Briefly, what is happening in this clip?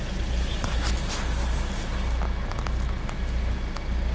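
Faun Variopress rear-loader garbage truck driving with its diesel engine running steadily, heard from a car following close behind.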